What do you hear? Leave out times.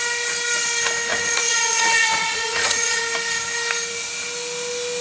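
An electric motor running with a steady whine.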